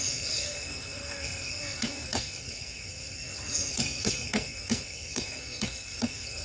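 A cleaver striking a chopping board in nine sharp knocks: two a few tenths of a second apart, then a run of seven about every half second. Crickets and other insects chirr steadily behind.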